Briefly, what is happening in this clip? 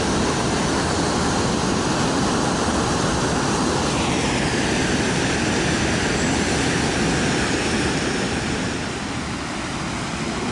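Water rushing over a low river waterfall.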